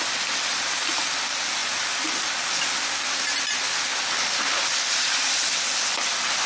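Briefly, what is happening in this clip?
Chinese broccoli, beef and noodles sizzling steadily in a hot wok.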